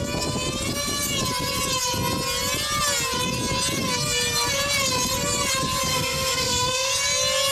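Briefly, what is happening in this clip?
Control-line combat model planes flying circuits, their small two-stroke engines running flat out in a continuous high-pitched whine. The pitch rises and falls over and over as the planes circle and dive, and the tones of more than one engine cross each other.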